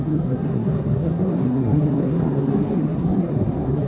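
Steady cabin noise of a Dash 8 turboprop airliner on final descent with its landing gear down, heard from inside the cabin: an even, low drone of engines and propellers.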